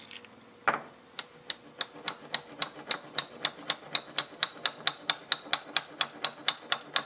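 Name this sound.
tapping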